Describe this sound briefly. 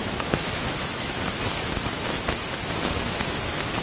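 Wind rushing on a camcorder microphone, a steady noisy hiss.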